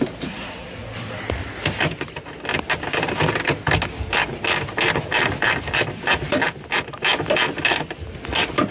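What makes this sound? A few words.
ratchet wrench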